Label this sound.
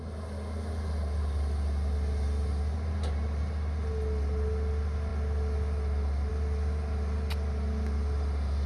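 excavator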